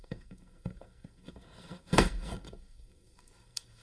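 Large cardboard toy box being handled for opening: scattered light taps and scrapes, with one loud thunk a little past halfway.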